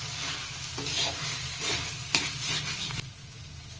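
Metal spatula scraping and stirring rice through sauce in a hot metal kadhai, with sizzling under it and a scrape roughly once a second. A little after three seconds in the stirring stops and the sound drops to a much quieter level.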